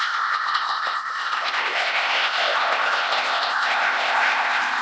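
Ryobi 40V brushless cordless electric lawn mower running, its blade cutting grass and picking up fallen leaves into the bag: a steady rushing noise with leaves rattling through it, growing louder in the last couple of seconds as the mower comes closer.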